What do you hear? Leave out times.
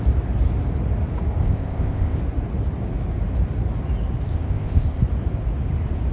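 Insects calling: a continuous high-pitched trill.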